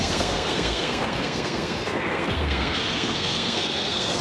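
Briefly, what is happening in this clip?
Steady wind rush on the microphone of a camera moving fast down a ski slope, mixed with the hiss of sliding over packed snow.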